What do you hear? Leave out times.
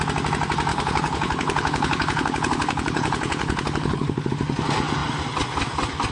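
Single-cylinder diesel engine of a công nông two-wheel tractor chugging with a rapid, regular thudding as it pulls a loaded firewood trailer.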